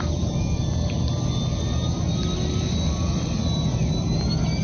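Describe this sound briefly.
Radio-controlled model plane's motor droning steadily as the plane flies overhead, with a thin whine that slides up and down in pitch as it passes.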